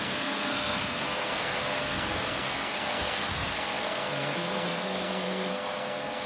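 Pressure washer jet spraying onto a wet tarmac driveway: a steady, loud hiss with a steady hum underneath.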